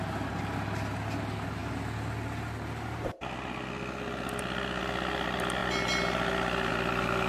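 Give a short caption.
Diesel tractor engines running under load as they pull fully loaded sugarcane trolleys past, the sound growing louder as a tractor approaches and passes.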